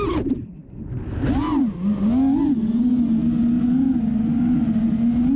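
5-inch FPV racing quadcopter's brushless motors and propellers, heard from the onboard camera: a buzzing whine whose pitch follows the throttle. Near the start it nearly cuts out for about a second as the throttle is chopped. It then comes back with a rising surge and settles into a steady cruise, with a brief swell near the end.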